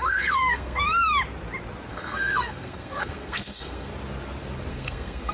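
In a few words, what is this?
animal calls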